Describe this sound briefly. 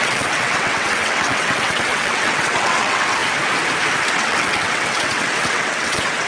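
Heavy rain falling steadily, with water pouring and splashing close to the microphone.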